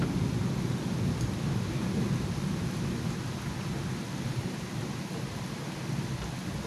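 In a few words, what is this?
thunderstorm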